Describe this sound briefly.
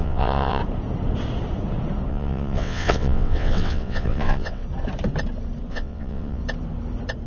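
Truck's engine and road noise heard from inside the cab.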